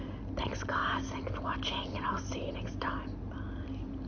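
A woman whispering in short phrases.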